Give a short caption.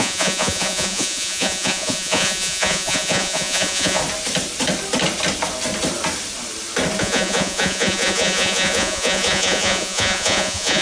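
Meat masher tapping and scraping against a skillet as browning ground meat is broken up.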